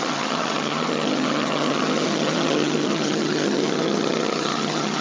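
An engine running steadily, with a fast, even pulsing.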